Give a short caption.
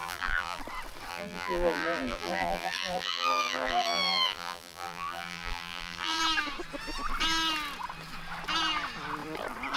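A mixed flock of chickens and turkeys clucking and calling as feed is scattered among them.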